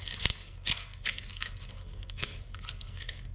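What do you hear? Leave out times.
A pry bar gouging and prying at old fiberglass and putty filler around a boat's stern tube: irregular scraping and cracking strokes as pieces break away, over a steady low hum.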